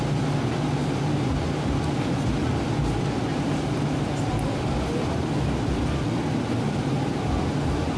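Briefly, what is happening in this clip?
Steady hum and rumble of an electric commuter train at a station, even throughout with no distinct events.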